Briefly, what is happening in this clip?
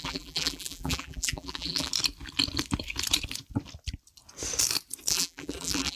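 Eating sounds: crisp crunching bites and wet chewing of fried shrimp tempura, sushi and udon noodles, in dense runs of crackles and clicks.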